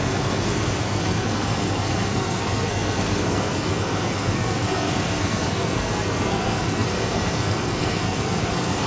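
Steady low rumbling noise with hiss and a thin high whine, unchanging throughout.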